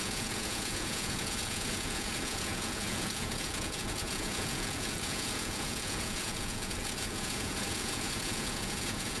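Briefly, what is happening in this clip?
Continuous rumbling noise of a violent windstorm.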